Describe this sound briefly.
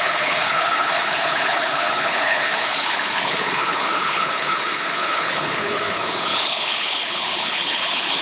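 Hoston C6266Y heavy manual engine lathe running under power with its chuck spinning: steady mechanical noise from the headstock gearing with a whine in several fixed pitches.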